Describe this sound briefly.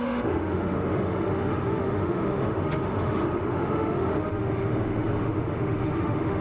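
John Deere tractor's diesel engine running, heard from inside the cab as it tows a pull-type dirt scraper: a loud, steady engine note.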